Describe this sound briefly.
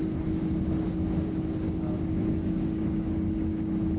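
Steady jet airliner cabin noise in flight: engine and air rumble with a constant hum heard through the cabin.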